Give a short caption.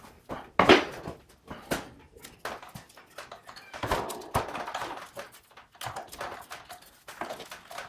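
Cordless drill-driver running in short bursts, driving the screws that hold the motor end housing of a DeWalt DW717 miter saw back together after its armature bearing is replaced, with thunks and clicks of parts being handled.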